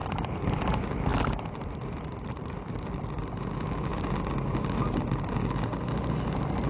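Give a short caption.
A motor vehicle's engine runs at a steady cruise with continuous road and wind noise from riding along a street.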